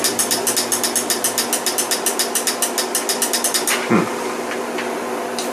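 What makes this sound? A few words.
ticking mechanism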